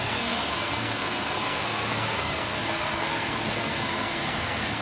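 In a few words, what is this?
floor scrubber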